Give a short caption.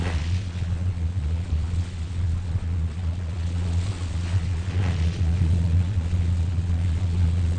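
Steady low rumble of boat motors idling with wind over open water.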